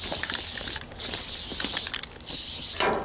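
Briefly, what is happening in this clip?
Aerosol spray-paint can hissing in several stretches with short breaks as a graffiti tag is sprayed onto a freight car's steel side.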